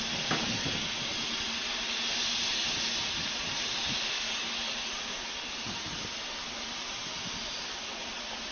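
Steam locomotive giving off a steady hiss of escaping steam, easing off a little in the second half.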